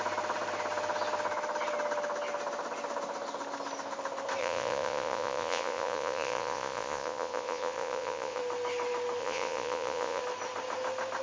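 LG F1222TD direct-drive washing machine spinning its drum at 400 rpm, though it was set to no spin: a steady motor whine whose pitch sags a little through the middle and rises again near the end, over the drum's hum and a few light ticks.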